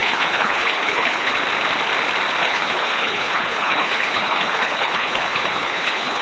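Studio audience applauding steadily at the end of an act of a live radio play, heard on an old, muffled broadcast recording.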